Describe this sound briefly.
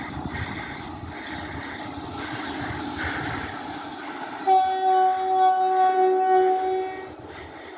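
Horn of an engineering train.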